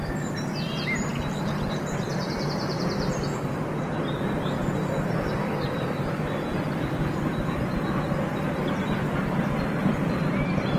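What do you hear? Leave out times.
Woodland birds chirping and singing.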